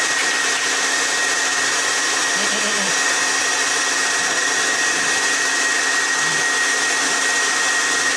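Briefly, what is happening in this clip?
A motor-driven blower running steadily, a constant whooshing noise with an even high whine through it.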